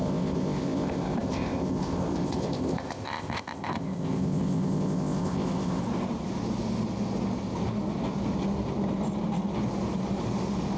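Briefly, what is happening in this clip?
Muni Powell-Mason cable car rolling along its track: a steady rumble and clatter from the car running on its rails.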